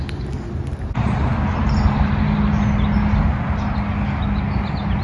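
Outdoor garden ambience: small birds chirping faintly over a steady low hum and background noise, the sound changing abruptly about half a second in.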